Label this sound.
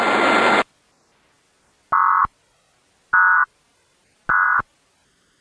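emergency alert tones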